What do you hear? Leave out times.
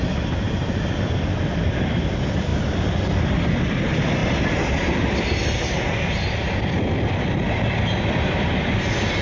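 Loaded CSX freight train of coke-filled hopper cars rolling past, a loud, steady noise of steel wheels running over the rails.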